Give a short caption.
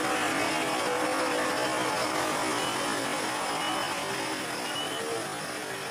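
Steady low hum and hiss of background ambience.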